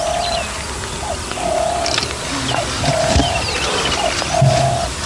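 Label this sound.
lion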